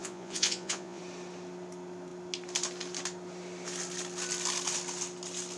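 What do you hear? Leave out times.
Thin plastic wrappers crinkling in bursts as a wrapped toothbrush and a plastic-wrapped cup are handled, over a steady low hum.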